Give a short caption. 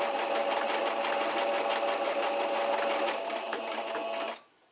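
Singer Brilliance 6180 sewing machine running at a steady speed, sewing a decorative stitch through fabric.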